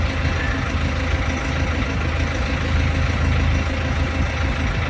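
Engine idling: a steady low mechanical hum with a faint steady tone above it, unchanging throughout.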